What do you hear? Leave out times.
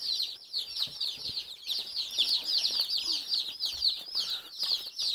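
A brood of day-old Freedom Ranger chicks peeping nonstop, many short, high, falling chirps overlapping into a steady chorus, with faint rustles from the wood-shavings bedding.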